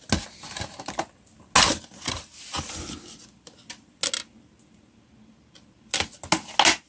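Plastic DVD case being handled, opened and closed: a string of sharp clicks and short rattles of the case, the loudest snap about one and a half seconds in and another quick run of clicks near the end.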